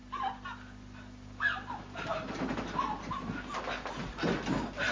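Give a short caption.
A woman's scream.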